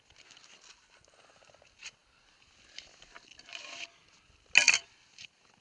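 Boots, gloves and an ice axe scraping and knocking on rock during a downclimb. The scrapes are scattered, with a loud sharp knock and scrape about four and a half seconds in.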